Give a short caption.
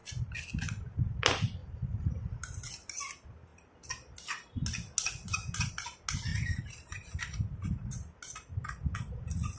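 Stone pestle pounding chalk in a stone mortar.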